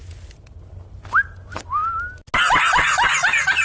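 Two short rising whistled notes, the second gliding up and held a little longer, followed about halfway through by a man's loud laughter in quick repeated bursts that starts abruptly and runs on.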